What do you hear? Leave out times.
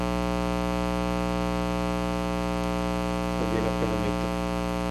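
Steady electrical mains hum, a buzzing drone with many harmonics, at an unchanging level, with a few faint brief noises scattered through it.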